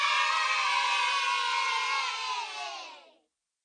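A group of children cheering together in one long drawn-out shout that fades away about three seconds in.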